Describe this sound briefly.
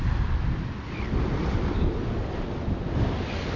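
Wind buffeting the camera microphone in gusts over the steady wash of sea surf against the rocks.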